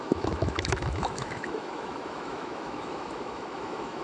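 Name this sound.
gold pan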